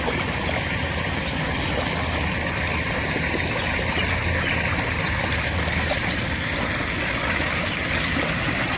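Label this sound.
koi pond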